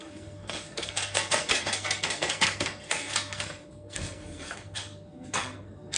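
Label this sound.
baking powder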